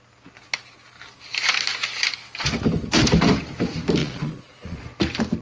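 A cardboard shipping box being handled, rustling and scraping in irregular bursts that start about a second in, with a few light clicks before them.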